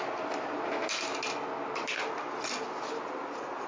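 Plastic snap clips of a laptop screen bezel clicking and cracking as the bezel is pried off the display, a handful of sharp snaps in the first three seconds over a faint steady hum.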